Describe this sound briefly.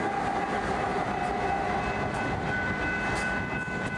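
BNSF coal train's hopper cars rolling past at speed: a steady rumble and rattle of steel wheels on rail with clickety-clack over the joints.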